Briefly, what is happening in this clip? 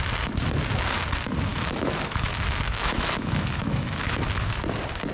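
Professional fireworks display.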